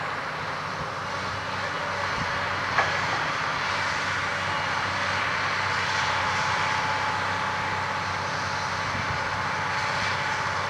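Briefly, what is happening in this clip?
Hyundai 210LC-9 crawler excavator working: its diesel engine and hydraulics give a steady drone, broken by a few sharp clanks from the bucket and boom.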